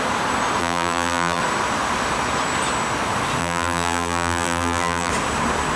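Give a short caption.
Steady background noise with a faint, even tone running through it, and no distinct knocks or splashes.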